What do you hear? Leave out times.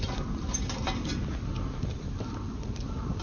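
Light metallic clinks and taps of camp cooking gear being handled, some briefly ringing, over a steady low rumble.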